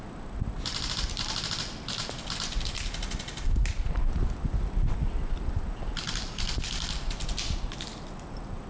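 Airsoft electric gun firing full-auto: three bursts of rapid, evenly spaced clicking shots, about a second each, with a low rumble on the microphone around the middle.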